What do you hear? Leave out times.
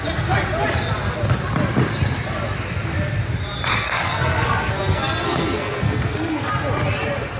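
Indoor basketball game on a hardwood court: a ball bouncing, many short high sneaker squeaks, and players and onlookers calling out indistinctly, all echoing in a large gym hall.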